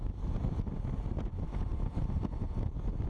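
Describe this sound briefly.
Motorcycle riding at highway speed, heard as a steady rumble of wind buffeting the microphone with engine and road noise beneath.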